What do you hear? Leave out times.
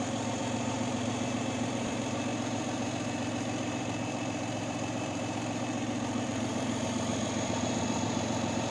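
Cummins ISB 5.9-litre 24-valve turbocharged inline-six diesel idling steadily during a test run.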